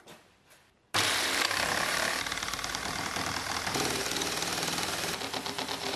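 Corded Skil jigsaw starting suddenly about half a second in and cutting lengthwise through 4-inch PVC pipe, its reciprocating blade buzzing loudly and steadily through the plastic.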